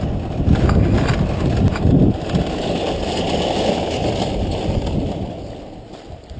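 Wire shopping cart rolling across asphalt, its wheels and basket rattling with a few sharp knocks, over a low rumble of wind on the microphone. It starts suddenly and grows quieter toward the end.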